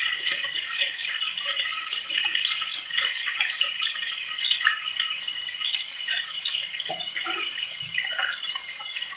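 Garlic-marinated shrimp frying in hot oil in a nonstick wok, a steady, dense crackling sizzle, lively because the shrimp went in straight from the fridge. Near the end a spatula stirs them, with a few scrapes and knocks against the pan.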